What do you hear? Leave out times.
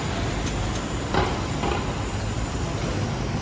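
City street traffic: a steady wash of engine and tyre noise with the low hum of a bus or truck engine, broken by a few short knocks and clatters.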